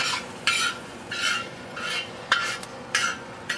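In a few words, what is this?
spatula stirring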